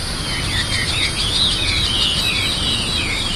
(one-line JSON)
{"title": "青蛙ㄚ 婆的家, 桃米里, Puli Township - Bird calls", "date": "2015-09-17 05:40:00", "description": "In the morning, Bird calls", "latitude": "23.94", "longitude": "120.94", "altitude": "463", "timezone": "Asia/Taipei"}